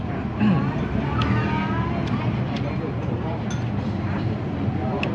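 Steady low rumble of street traffic, with indistinct background voices and a few faint clicks.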